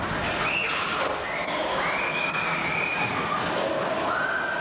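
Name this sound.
voices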